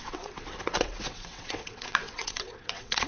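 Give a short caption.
Clear plastic shrink-wrap crinkling and tearing in irregular crackles as it is stripped off and crumpled from a sealed trading-card hobby box.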